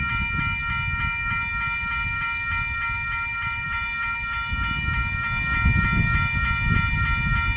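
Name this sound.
level crossing bell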